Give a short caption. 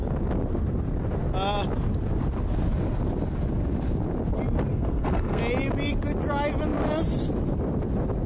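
Strong wind gusting up to about 50 mph, buffeting the phone's microphone as a loud, steady low rumble.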